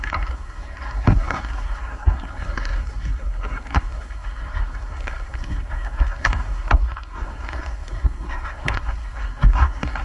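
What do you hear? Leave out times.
Kayak being paddled across calm water.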